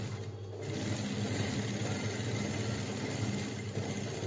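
Domestic sewing machine running steadily, stitching through several folded layers of leather fabric under a plastic presser foot made for leather. The stitching gets louder about a second in and feeds through the layers easily.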